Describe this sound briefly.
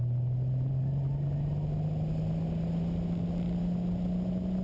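Car engine under load: its note climbs slowly, holds.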